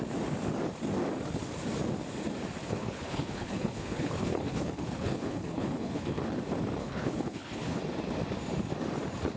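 Class 37 diesel locomotive's English Electric V12 engine running steadily as it hauls the train, heard from an open carriage window with wind buffeting the microphone.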